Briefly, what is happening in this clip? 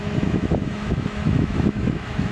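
Heavy work-truck engine running steadily with a low hum.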